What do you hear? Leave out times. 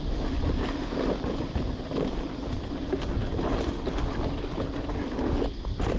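Specialized Stumpjumper mountain bike ridden along a dirt trail on knobby Maxxis tyres: a continuous rolling rumble from the tyres on the ground, with many quick clicks and knocks as the bike clatters over bumps.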